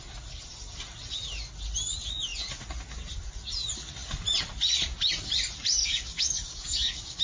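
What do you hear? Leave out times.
Assorted wild songbirds calling in woodland.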